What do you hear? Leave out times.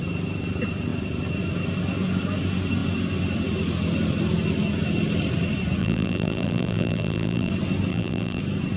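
Steady low hum of a running motor, with a constant thin high-pitched whine above it.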